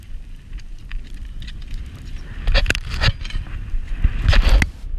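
Handling noise from a climber's jacket, gloves and gear rubbing and knocking against granite right next to a body-worn camera, with a low wind rumble on the microphone. Sharp clicks and scrapes come in two clusters about two and a half and four and a half seconds in, and once more near the end.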